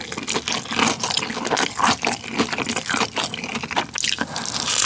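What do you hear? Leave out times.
Close-miked crunching of the crisp fried batter on a BBQ Golden Olive fried chicken drumstick, bite after bite, mixed with chewing.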